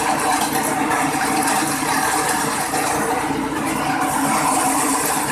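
Grass chopper for livestock feed running steadily on its small engine, its blades cutting green grass stalks as they are fed into the hopper.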